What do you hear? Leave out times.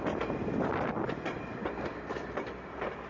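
Passenger coaches of a heritage steam train rolling past at close range: a steady rumble of wheels on the rails with irregular clacks as the trucks cross rail joints.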